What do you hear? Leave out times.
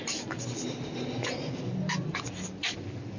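Handling noise of a phone moving over piles of clothing: scratchy rubbing and fabric rustle with scattered short clicks.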